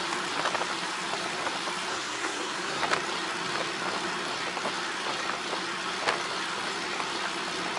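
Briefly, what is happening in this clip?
Steady running noise of a vehicle on the move.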